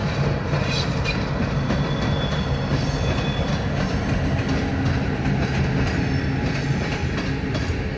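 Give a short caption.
A train rolling past, its wheels clacking repeatedly over rail joints and points, over a steady low drone, with thin high wheel squeals now and then.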